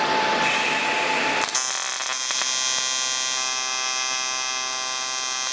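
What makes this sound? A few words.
TIG welder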